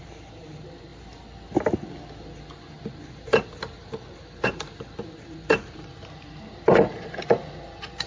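Handheld spot-welder pen electrodes firing on copper strip laid over nickel strip on a lithium-ion battery pack, giving a series of about seven short, sharp snaps several seconds apart. The loudest snap comes about six and a half seconds in.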